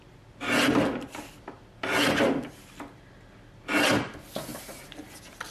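X-ACTO guillotine paper cutter's blade shearing through sheets of paper labels: three cuts, each about half a second long, roughly a second and a half apart.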